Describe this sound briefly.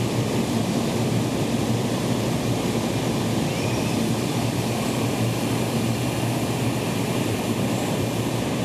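Kintetsu 22000 series electric train standing at an underground platform, its on-board equipment giving a steady hum and rush that echoes in the station. A few short high ticks are heard in the latter half.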